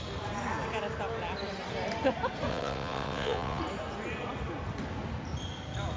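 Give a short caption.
Basketball dribbled and bounced on a hardwood gym floor, with voices calling out across the echoing gym.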